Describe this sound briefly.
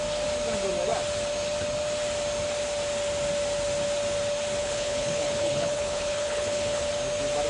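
Vacuum cleaner running steadily on a car's interior: a constant whine over an airy suction hiss.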